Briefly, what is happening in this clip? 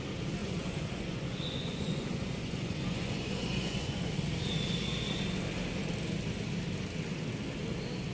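Steady street-traffic rumble of motorcycle and car engines.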